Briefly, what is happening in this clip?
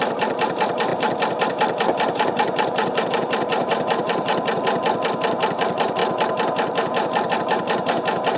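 Domestic sewing machine stitching steadily in free-motion quilting.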